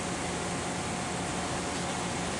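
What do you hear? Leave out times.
Steady hum and hiss of a running guidewire centerless grinder, with a constant low drone and a fainter steady mid-pitched whine.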